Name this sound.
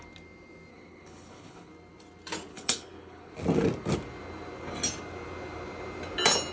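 hammer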